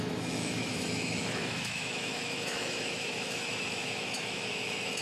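Toshiba TMD-13 CNC vertical boring mill's rotary table turning under power, a steady machine running sound with a high whine that strengthens about half a second in.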